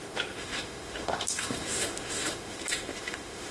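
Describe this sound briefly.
Close-miked crackling and snapping of small whole shrimp being pulled apart and peeled by hand, mixed with wet mouth sounds of chewing.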